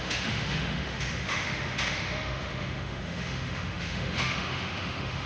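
Ice hockey play on a rink: sharp clacks of sticks and puck, about five over a few seconds, over a steady low hum from the arena.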